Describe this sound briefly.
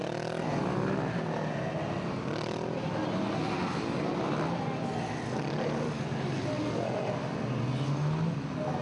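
Honda CB250R's single-cylinder engine, fitted with an aftermarket silencer, revving up and dropping back again and again in short bursts of throttle as the bike is flicked through tight turns.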